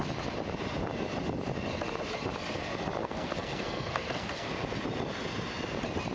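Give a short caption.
Cars of a BNSF intermodal freight train, highway trailers on flatcars, rolling past close by: steel wheels running steadily over the rails.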